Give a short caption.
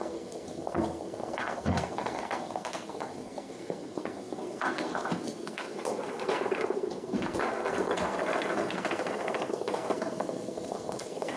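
Ragdoll kittens playing: scattered taps, clicks and knocks of paws and small toys on tile and on plastic ring toys, with a few short kitten meows.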